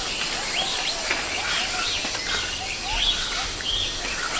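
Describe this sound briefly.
Rainforest ambience: many birds chirping and calling in a busy, overlapping chorus over a steady background hiss.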